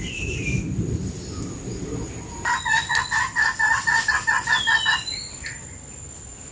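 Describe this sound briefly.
Chicken calls.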